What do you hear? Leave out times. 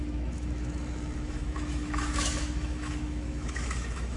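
A city bike's tyres rolling through a concrete skate bowl.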